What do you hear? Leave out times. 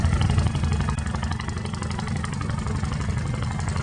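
Ship's diesel engine running with a steady low rumble.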